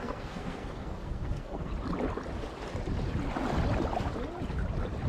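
Wind rumbling on the microphone over water lapping and splashing around a sea kayak, growing louder toward the end.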